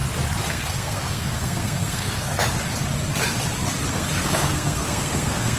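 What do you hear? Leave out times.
Steady outdoor background noise with a low, unsteady rumble like wind on the microphone and a faint, high, steady whine.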